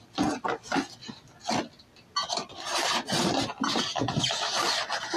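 Cardboard box and packaging scraping and rubbing as an electric radiator heater is tugged out of it: a few short scrapes, then a denser stretch of scraping from about two seconds in.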